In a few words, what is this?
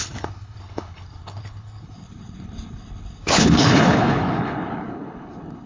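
rifle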